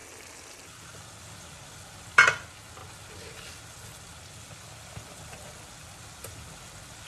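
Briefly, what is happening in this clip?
Food frying in a pan with a steady low sizzle.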